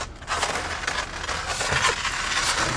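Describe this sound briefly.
Stack of large 4-by-2-foot tiles being shifted by hand, scraping and knocking against one another with a rough, continuous grating noise.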